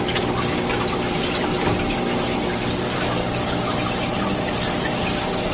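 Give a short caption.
Aquarium filter water trickling and dripping steadily into the tank, over a steady machine hum.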